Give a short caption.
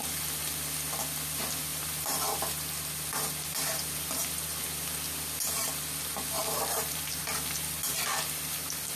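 Metal spatula stirring and scraping sliced onions frying in oil in an aluminium kadai, with quick scrapes and knocks against the pan.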